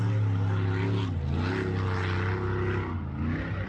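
Racing powerboat engines running hard at speed. The steady engine note dips and comes back up twice, about a second in and again near the end.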